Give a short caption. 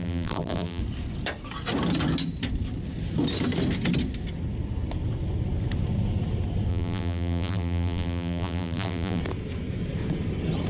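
Steady high drone of insects.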